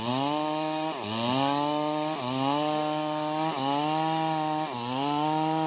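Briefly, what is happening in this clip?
New West 588X two-stroke chainsaw running under load as it cuts through a large sengon log.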